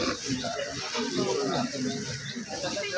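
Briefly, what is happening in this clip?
Men talking in conversation.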